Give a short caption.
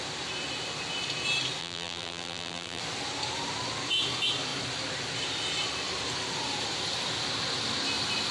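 Steady street traffic noise with several short car horn toots.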